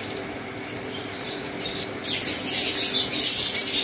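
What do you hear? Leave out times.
A colony of Fischer's lovebirds chattering together: a dense, continuous mix of shrill chirps and squeaks.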